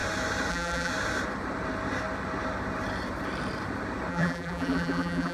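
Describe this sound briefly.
Matrix DH45 shear pump running steadily, with a fixed machine whine, as it mixes ginger paste into water drawn from its stainless steel hopper.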